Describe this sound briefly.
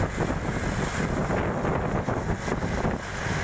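Wind rushing and buffeting over a phone microphone held at the window of a moving bus, over the steady rumble of the bus's engine and tyres on the road.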